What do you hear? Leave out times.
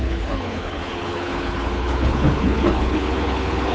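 Jeep Gladiator crawling over rocks at low speed, its engine running steadily under light throttle.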